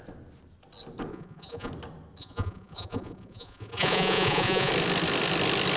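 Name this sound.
power tool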